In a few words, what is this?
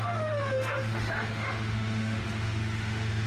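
dog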